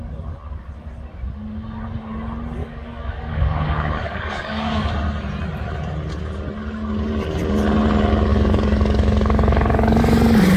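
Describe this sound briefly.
Rally car running hard on a gravel stage, growing louder as it comes nearer, its engine note stepping up and down a few times.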